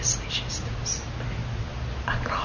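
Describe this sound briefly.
A man whispering close to the microphone, breathy words with sharp hissing sounds, over a low steady background hum.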